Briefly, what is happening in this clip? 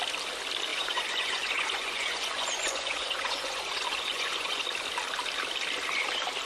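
Running water trickling and bubbling steadily, like a small stream.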